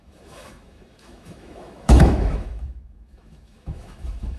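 A training partner thrown onto the dojo mat, his body landing with one loud slam about two seconds in. A few softer thumps and rustles follow near the end.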